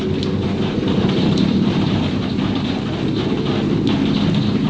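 Large wooden cat exercise wheel spinning as a cat runs in it, a steady low rumble of the wheel rolling on its base.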